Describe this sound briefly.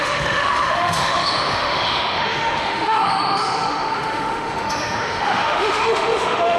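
A basketball dribbled and bouncing on a hardwood court, echoing in a large hall, with players' and coaches' voices calling out during play.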